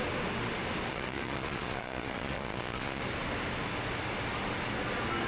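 Steady room noise and recording hiss in a conference hall, with the faint, distant voice of an audience member asking a question away from the microphone.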